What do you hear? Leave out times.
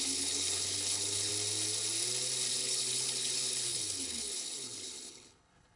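Two Lego Mindstorms motors driven through RC motor controllers, whining and humming as the transmitter sticks speed them up and slow them down, their pitch rising and falling.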